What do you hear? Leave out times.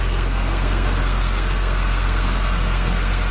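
A truck-mounted crane's diesel engine running steadily.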